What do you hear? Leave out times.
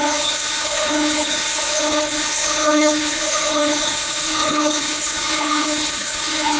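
Electric oscillating cast saw running with a steady high whine as it cuts through a plaster cast.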